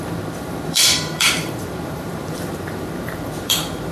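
Metal spoon clinking and scraping against a ceramic dinner plate while food is scooped up: four short clinks, two about a second in and two near the end.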